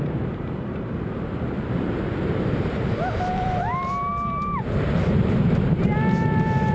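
Wind buffeting the microphone under an open parachute canopy, getting louder about five seconds in. A person whoops twice over it: a short rising whoop about three seconds in, then one long held whoop from about six seconds in.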